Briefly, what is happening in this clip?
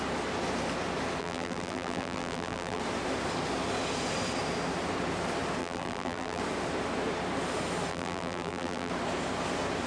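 Shinano Railway 115-series electric train running slowly through the station tracks: a steady rumble with a low hum under an even hiss.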